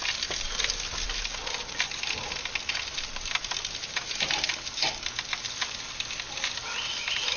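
Chicken wings sizzling on the grate of a charcoal kettle grill as they are turned with metal tongs. A steady hiss of cooking runs under many sharp pops and clicks from fat dripping onto the hot coals and the tongs on the grate.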